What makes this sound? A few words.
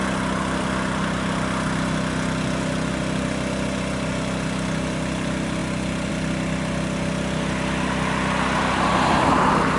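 truck engine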